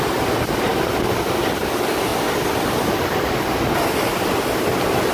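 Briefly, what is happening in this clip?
Steady rush of fast-flowing river water at a dam, with wind buffeting the microphone and swelling louder now and then.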